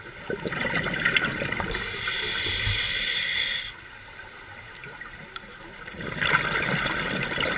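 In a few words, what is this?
scuba regulator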